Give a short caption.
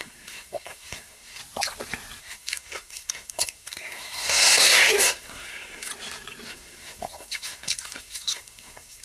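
Close-miked biting into and chewing a juicy wedge of fresh watermelon: crisp, wet crunches and chewing clicks.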